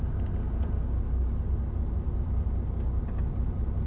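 HGV's diesel engine and drivetrain heard from inside the cab as a steady low rumble, the truck creeping along in slow queued traffic.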